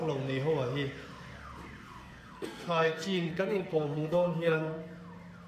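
A man speaking into a microphone, lecturing, with a short pause in the middle.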